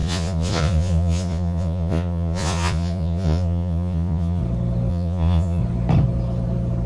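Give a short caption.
Handling noise of a diecast model airliner being worked out of a foam packing insert: scattered light rustles, squeaks and clicks over a steady low hum.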